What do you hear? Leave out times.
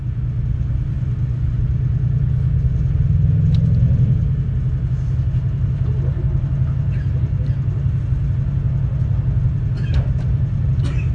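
Diesel locomotive engine of a loco-hauled passenger train droning steadily as the train pulls away, heard from inside a passenger coach.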